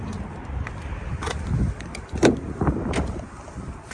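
Wind rumbling on a handheld phone microphone, with a few sharp clicks and a louder clunk a little past halfway as a car's driver door is unlatched and swung open.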